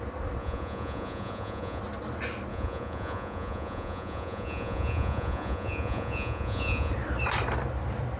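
Steady low hum with an airy hiss of bench equipment running, a few short high-pitched beeps in the second half, and a sharp click about seven and a half seconds in.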